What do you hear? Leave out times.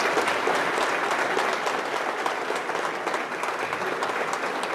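Audience applauding steadily.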